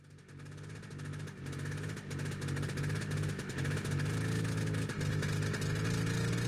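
Yamaha Bravo snowmobile's two-stroke engine running, fading in and getting louder as the sled pulls away through the snow.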